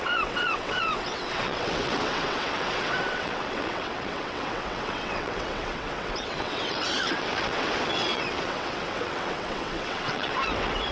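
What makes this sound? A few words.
gull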